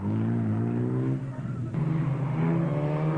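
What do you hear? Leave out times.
Formula Ford single-seater's engine revving hard and backing off again and again.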